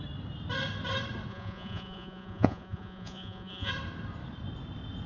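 A cricket bat strikes a hard cricket ball once with a sharp crack about two seconds in. Two short honks from a vehicle horn sound before and after it, over steady outdoor background noise.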